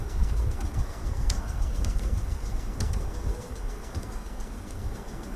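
A few isolated computer keyboard keystrokes while code is edited, over a steady low rumble.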